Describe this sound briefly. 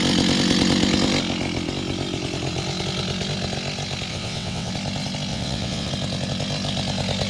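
Two-stroke chainsaw running at idle.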